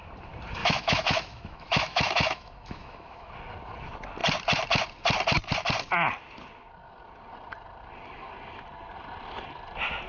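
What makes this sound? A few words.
airsoft gun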